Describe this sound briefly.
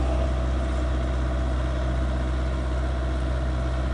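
Belarus 510 tractor's four-cylinder diesel engine running steadily under load as it pulls a ridger through tilled soil. The sound slowly grows fainter as the tractor draws away.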